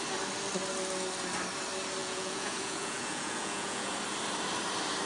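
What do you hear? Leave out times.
Cirrus Professional Grade upright vacuum cleaner running on carpet with a steady whir, its motor pitch shifting a little as it is pushed back and forth.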